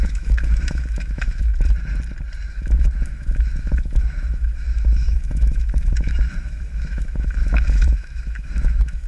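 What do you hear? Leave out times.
Mountain bike rattling and clattering over a rocky trail at speed, with heavy wind rumble on the action camera's microphone.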